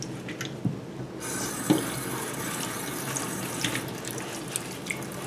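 Bathroom sink faucet turned on about one and a half seconds in, running steadily, as a cloth diaper is rinsed under it. Small splashes and drips come from the cloth being worked in the water.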